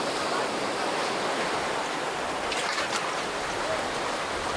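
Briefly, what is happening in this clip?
Rough inlet water rushing and breaking around a swamped boat, a steady churning hiss.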